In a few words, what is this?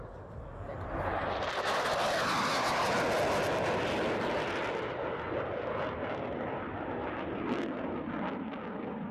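jet engine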